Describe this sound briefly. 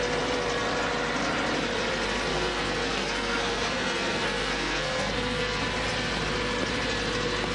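Т-40АМ tractor's air-cooled diesel engine running steadily under load as it drags a felled log, heard from inside the cab.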